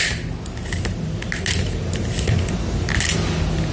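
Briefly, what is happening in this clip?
Knife chopping almonds on a cutting board: a few sharp, irregular knocks of the blade.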